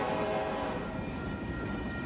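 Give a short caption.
Union Pacific freight train passing close by, its wheels rumbling and clattering over the rail joints.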